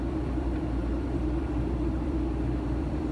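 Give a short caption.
Cabin noise of a Boeing 737-800 in flight: the steady roar of its CFM56 turbofan engines and the airflow, heard from a seat over the wing.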